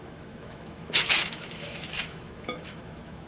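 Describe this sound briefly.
Metal kitchen tongs clicking and clinking on a parchment-lined baking tray as marinated chicken drumsticks are set down one at a time. There are about five short, sharp clicks, one with a brief metallic ring, over a faint steady hum.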